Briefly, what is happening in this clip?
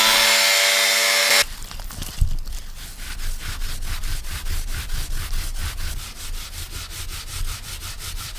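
High-speed handheld rotary tool spinning a polishing wheel against small lighter parts.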